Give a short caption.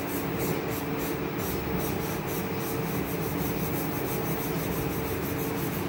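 Graphite pencil scratching on sketchbook paper in rapid shading strokes, over a steady low hum.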